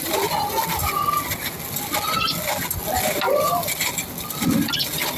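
Dry sand-cement block crumbling in the hands, gritty sand and gravel crunching and pouring down in a continuous crackle, with a few sharper cracks as pieces break off.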